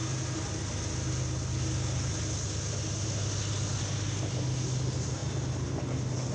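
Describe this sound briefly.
CSX freight train passing close by, a string of autorack cars rolling past on steel wheels with a steady, loud rumble.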